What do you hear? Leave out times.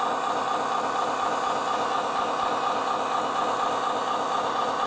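Scale diesel engine sound from an RC Scania 6x6 dump truck, running steadily at idle through the model's small speaker while the tipper bed rises.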